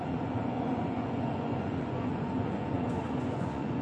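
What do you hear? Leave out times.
Dubai Metro train running at speed, heard from inside the carriage: a steady rolling rumble with a constant low hum.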